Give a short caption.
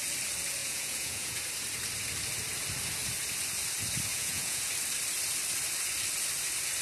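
Heavy thunderstorm rain pouring down around a porch with gusting wind, building steadily louder.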